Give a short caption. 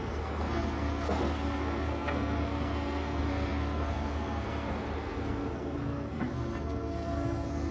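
Kobelco SK120-1 hydraulic excavator's diesel engine running steadily at work, its note shifting a little in pitch now and then.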